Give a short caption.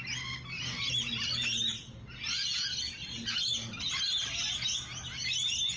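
A flock of rainbow lorikeets chattering and screeching without a break.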